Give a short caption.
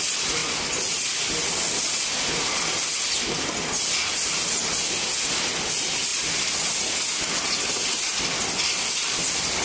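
Multi-station pneumatic sealing-strip forming line running: a steady, loud, mostly high hiss of machine noise with a dense run of small clicks and clatter, never pausing.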